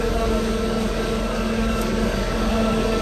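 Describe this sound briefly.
Feed mixer-shredder running, its horizontal augers turning through hay, straw and grain.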